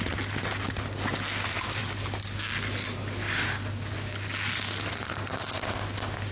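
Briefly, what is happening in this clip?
Close-miked crinkling and tearing-like rustles with many small irregular clicks, as of something being handled right at the microphone, over a steady low hum.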